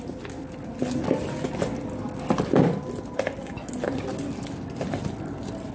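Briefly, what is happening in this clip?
A small cardboard gadget box being handled and picked open by hand: irregular taps, scrapes and rustles of card and wrapping.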